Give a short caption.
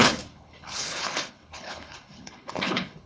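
Handling of a nylon tactical medical pouch: irregular rustling of the fabric and crinkling of plastic-wrapped bandage rolls as items are packed in and taken out.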